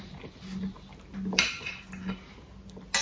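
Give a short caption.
Metal forks clinking and scraping on ceramic plates as slices of tiramisù are cut and eaten: a handful of light, sharp clinks over near silence.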